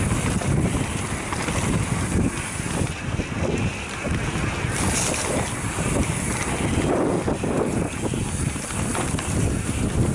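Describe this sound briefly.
Wind buffeting the microphone of a camera on a fast-moving mountain bike, over the rumble and clatter of knobby tyres and the bike rattling across a rocky dirt trail, with many small jolts.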